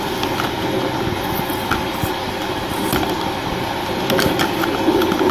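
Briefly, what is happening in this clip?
Cardboard medicine carton being handled and the plastic syrup bottle taken out of it: scattered light clicks and knocks.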